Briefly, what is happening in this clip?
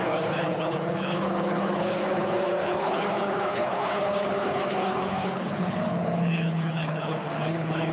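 Short tracker race cars' engines running hard on a dirt oval, several at once, their pitch rising and falling as the cars go down the straights and lift for the turns.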